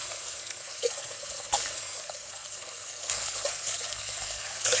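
Water trickling and splattering over a small concrete ledge into a shallow pool, a steady run-off with a few small splashes, getting louder near the end.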